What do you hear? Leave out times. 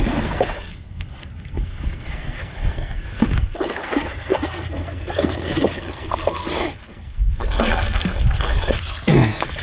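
A hooked fish thrashing and splashing at the water's surface beside a boat as it is played in on rod and reel, in irregular bursts of splashing.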